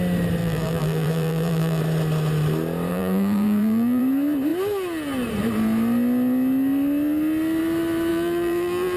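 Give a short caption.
Yamaha YZF-R1 sport bike's inline-four engine at high revs, heard onboard.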